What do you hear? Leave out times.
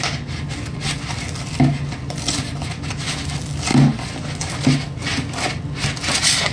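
Hands kneading sticky glue slime, freshly activated with contact lens solution and baking soda, in a clear plastic bowl: squelching and rubbing, with a few sharp knocks against the bowl.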